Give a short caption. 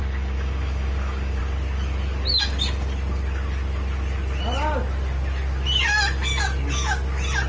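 Broiler chickens clucking and squawking.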